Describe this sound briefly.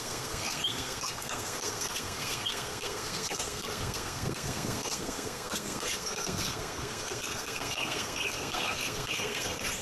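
Small birds chirping in short trills and insects buzzing, with many scattered clicks and clinks of forks scraping a metal tray as cooked chicken is shredded.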